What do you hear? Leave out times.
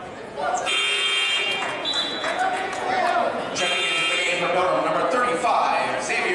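Basketball dribbled on a hardwood gym floor during live play, with players and spectators calling out throughout.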